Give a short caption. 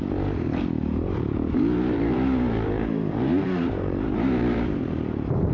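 Honda CRF450R dirt bike's four-stroke single-cylinder engine revving up and down as it is ridden over sand, heard from the rider with wind on the microphone.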